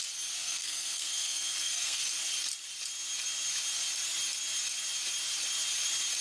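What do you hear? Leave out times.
Electric drill on low speed at full trigger, spinning a cylinder hone whose stones scrape the WD-40-wetted wall of a Toyota 7A-FE cylinder as it is worked rapidly up and down to cut a 45-degree crosshatch.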